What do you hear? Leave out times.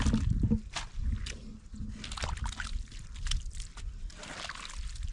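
Wet mud and muddy water sloshing and splashing in irregular bursts.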